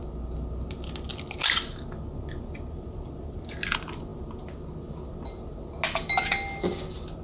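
A hen's egg being broken open over a glass measuring cup of flour. There is one sharp crack-like click about one and a half seconds in, the loudest sound, then softer clicks, and near the end a quick run of small clicks and short glassy rings.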